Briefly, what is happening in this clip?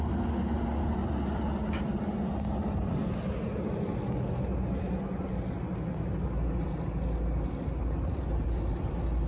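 Diesel cog railway railcar climbing past, a steady low engine drone with rolling noise from the train.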